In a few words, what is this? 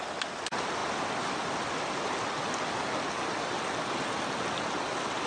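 river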